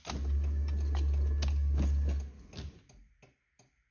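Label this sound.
car motor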